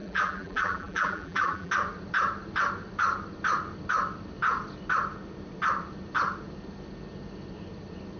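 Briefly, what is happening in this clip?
Male pheasant coucal calling.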